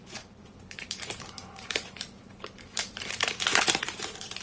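A foil trading-card booster pack crinkling and cards being handled as the pack is opened. The sound is a run of quick, irregular crackles and ticks, thickest about three to four seconds in.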